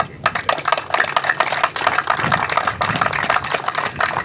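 Audience applauding, many separate hand claps.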